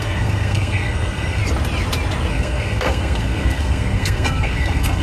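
Outdoor ambience of small birds chirping repeatedly over a low steady rumble, with a few clicks of tableware and oyster shells on plates, the sharpest about three seconds in.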